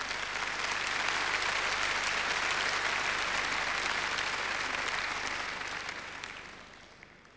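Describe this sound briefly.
Large hall audience applauding.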